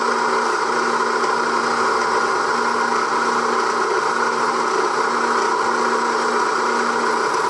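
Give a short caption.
Milling machine running with an end mill cutting a slot in a metal bar: a steady, even machine noise with a faint constant hum.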